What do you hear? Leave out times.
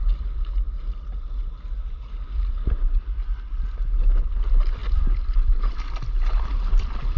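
Sea water sloshing and splashing against an action camera at the surface.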